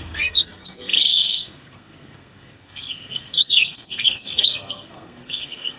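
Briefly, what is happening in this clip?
Black-throated canary singing.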